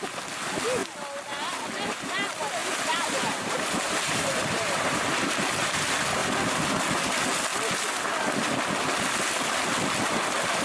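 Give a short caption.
Bulger's Hole Geyser and the neighbouring Bulger Geyser erupting together.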